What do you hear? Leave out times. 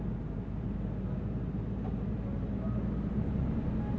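Off-road vehicle engine running steadily at low speed, with tyre and trail noise, while driving on a dirt trail.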